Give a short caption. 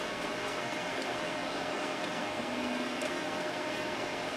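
Zoll Thermogard temperature management console running while it primes its saline tubing: a steady mechanical hum from its roller pump and cooling, with two constant tones and a few faint ticks.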